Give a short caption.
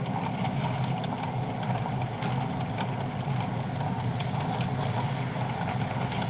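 Steady, loud rush of wind and road rumble from riding a bicycle at speed, heard on the bike-mounted camera's microphone.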